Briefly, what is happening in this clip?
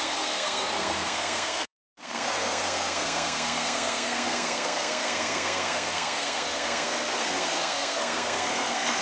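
Electric sander running steadily as it sands an old solid-wood parquet floor, a loud continuous grinding whir.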